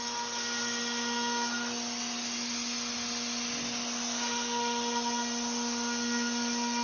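C.R. Onsrud 145G12 CNC router surfacing a live-edge wood slab: the spindle runs with a steady whine, its higher overtones fading about one and a half seconds in and returning about halfway through, over a steady rushing noise.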